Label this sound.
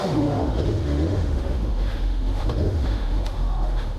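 motorcycle engine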